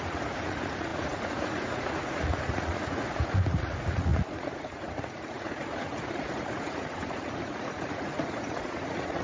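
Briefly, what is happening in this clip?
Steady rain falling after a storm, with water running.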